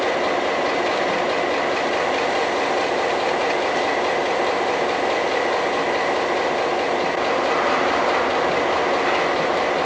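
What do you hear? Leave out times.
CSX GP16 diesel locomotive running at close range, its engine a steady, even drone with a faint high whine above it.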